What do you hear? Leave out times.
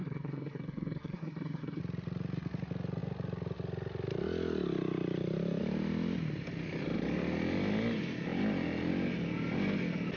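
Honda CRF300L's single-cylinder engine idling steadily.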